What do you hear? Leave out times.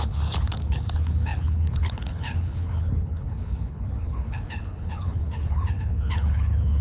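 Waterfowl calling at a lakeshore with short honking and clucking calls, among scattered clicks and over a steady low rumble.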